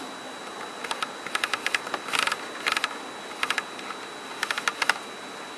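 Irregular clusters of light, quick clicks, densest about two seconds in, over a faint steady high-pitched whine and hiss.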